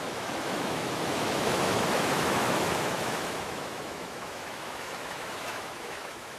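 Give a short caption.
Ocean surf.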